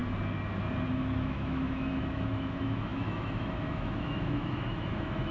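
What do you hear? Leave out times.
General Electric CF6 turbofan engines of a Boeing 767-300ER running with a steady jet rush and a whine.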